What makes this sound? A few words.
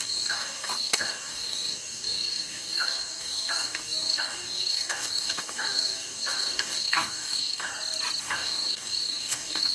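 insects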